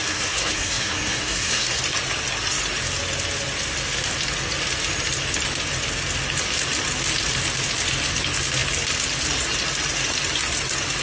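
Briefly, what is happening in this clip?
Sliced onion and garlic sizzling in hot oil in a nonstick wok, a steady frying crackle with scattered small pops.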